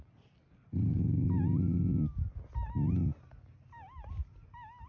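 Newborn puppies squeaking and whimpering repeatedly with short, high, wavering cries. A low, rumbling growl from the mother dog, loud and lasting over a second, starts about a second in, and a shorter one follows about three seconds in.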